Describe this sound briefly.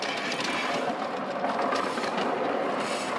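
Ride-on miniature train running along the track.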